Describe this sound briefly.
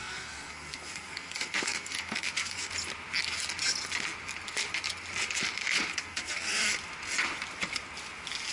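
Close handling noise while climbing an aluminium ladder: irregular rustling and scraping with many scattered clicks and knocks.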